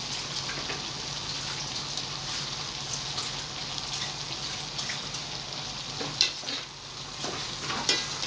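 Chopsuey vegetables sizzling steadily in a stainless steel pot, with a steady low hum underneath. A wooden spatula stirs them near the end, knocking sharply against the pot about six seconds in and again near the end.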